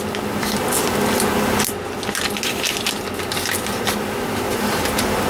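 Small clear plastic parts bag crinkling as it is handled, a string of faint, irregular crackles and ticks.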